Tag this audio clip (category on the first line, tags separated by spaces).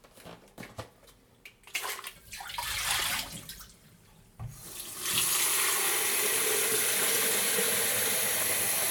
Sound effects > Objects / House appliances
electric-kettle kettle steam boiling boil kitchen water